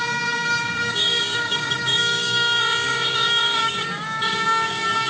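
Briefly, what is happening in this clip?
Several vehicle horns honking together, overlapping steady tones with some bending in pitch.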